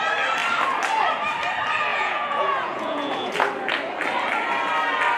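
Many high-pitched voices shouting and cheering at once, surging suddenly at the start as a flag football play breaks downfield toward the end zone.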